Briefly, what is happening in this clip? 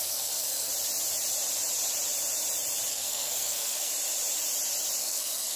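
Compressed-air gravity-feed spray gun spraying diluted mineral paint: a loud, steady hiss of air and atomised paint.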